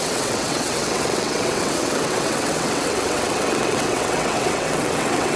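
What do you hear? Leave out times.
Airbus EC135 helicopter running on the ground with its main rotor turning: steady rotor noise under a high turbine whine from its twin turboshaft engines, during start-up before lift-off.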